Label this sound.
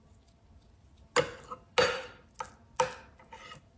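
spoon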